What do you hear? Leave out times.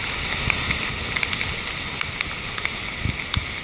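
Rough sea heard from a spray-wet action camera riding low on the water: a steady wash of water with frequent sharp ticks and knocks.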